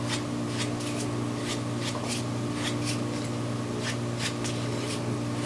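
Hand working over a kolrosed wooden spoon: faint, quick dry rubbing strokes, two or three a second, over a low steady hum.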